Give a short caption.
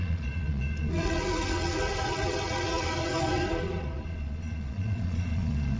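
Union Pacific freight locomotive's multi-tone air horn sounding the grade-crossing signal: the tail of one blast.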